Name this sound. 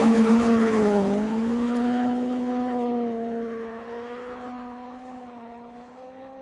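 rally car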